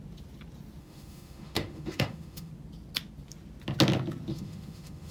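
Craft supplies being handled: a few light clicks and taps about two seconds in, then a louder short rustle about four seconds in, over quiet room tone.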